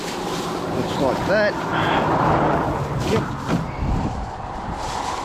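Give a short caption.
Plastic rubbish bags rustling and crinkling as they are handled and rummaged, with scattered clicks and knocks of cans and bottles.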